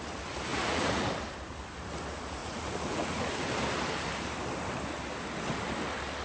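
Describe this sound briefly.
Small sea waves breaking and washing up a sandy beach.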